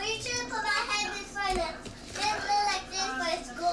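High-pitched, child-like voices talking in several short phrases in the background.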